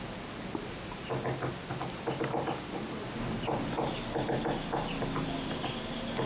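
Woodpecker knocking on wood in irregular bursts of a few quick taps at a time, not a steady drum roll.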